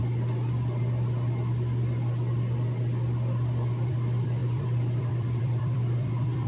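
Steady low hum with a faint even hiss: room tone, with no other sound standing out.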